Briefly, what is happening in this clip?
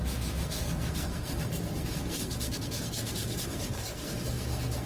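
Dry pastel stick scratching and rubbing on drawing paper in short, irregular shading strokes, faint.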